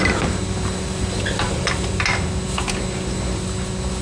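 A handful of faint, sharp clicks as hands handle small metal parts at a carburetor's fuel inlet fitting. The loudest click comes about two seconds in.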